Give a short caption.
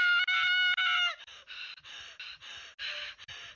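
A young woman screaming.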